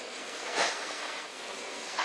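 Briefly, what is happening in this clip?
Loaded coal train cars rolling past: a steady clatter of steel wheels on the rails.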